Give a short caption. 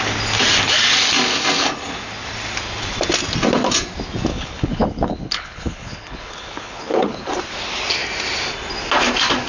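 Cordless drill with a nut-driver bit backing screws out of an air-conditioner condenser's sheet-metal access panel. It runs in several short bursts, with clicks and knocks of metal handling in between.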